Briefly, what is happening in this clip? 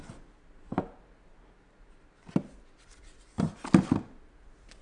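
Pieces of a diagnostic scan tool kit being handled in a hard molded plastic carrying case.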